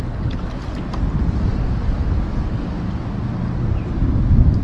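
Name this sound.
wind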